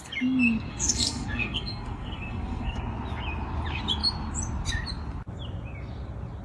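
Several small birds chirping and calling, many short chirps throughout, over a steady low rumble, with a low thump near the start.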